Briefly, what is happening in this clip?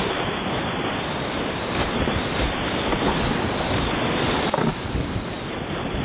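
Steady rush of whitewater rapids heard from a kayak running them, with splashing and wind on the microphone.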